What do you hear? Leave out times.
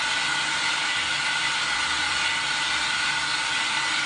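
Steam hissing steadily from the GWR Avonside 0-4-0 saddle tank no.1340 Trojan.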